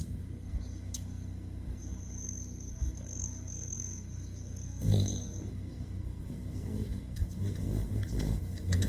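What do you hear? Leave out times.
Hummingbirds at a nectar feeder.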